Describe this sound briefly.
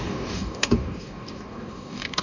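Hand-tool work on a truck engine's belt drive: a steel breaker bar on the fan belt tensioner scraping and clinking against metal.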